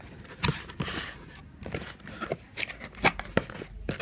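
Cardboard packaging being opened by hand: a box lid slid off and flaps pulled open, with a series of short taps, scrapes and rustles of cardboard.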